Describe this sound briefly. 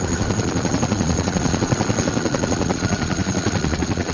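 Columbia Model 234 Chinook tandem-rotor helicopter running on the ground: a fast, steady beat from its two turning rotors under a high, steady turbine whine.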